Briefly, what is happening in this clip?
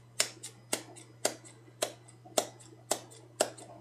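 A small paint pot with a filter cup on top being tapped repeatedly.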